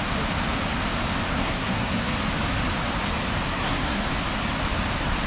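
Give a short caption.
Waterfall rushing in a steady, unbroken roar of falling water.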